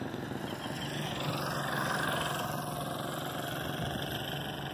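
A vehicle passing on the road, its noise swelling to a peak about two seconds in and then fading.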